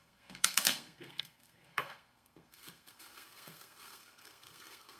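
A few sharp plastic clicks and clatters about a second in, one more at two seconds, then a steady scraping rustle: a tub of powder hair lightener being opened and scooped.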